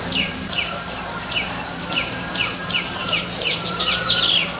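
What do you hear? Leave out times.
Birds chirping.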